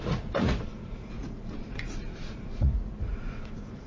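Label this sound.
handling knocks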